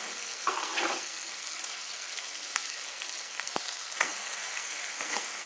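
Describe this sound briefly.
Onions, tomatoes and curry leaves sizzling steadily in hot oil in a kadai while they sauté down, with a few short scrapes of a metal spoon stirring them.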